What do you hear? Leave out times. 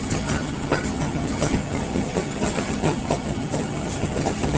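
Passenger train running along the track, heard through an open carriage window: a steady rumble with the wheels clacking over rail joints.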